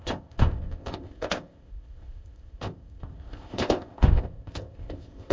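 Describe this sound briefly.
Rummaging through metal toolboxes.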